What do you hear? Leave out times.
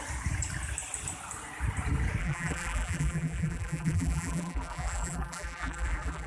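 Wind buffeting the microphone outdoors.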